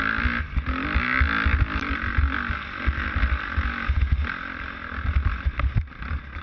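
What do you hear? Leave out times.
KTM dirt bike's engine running under riding load along a trail, its note rising and falling, with heavy wind rumble on the helmet-mounted microphone.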